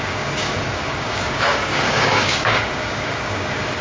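Plastic Lite Brite board being handled on a desk: a few knocks and scrapes, the sharpest about two and a half seconds in.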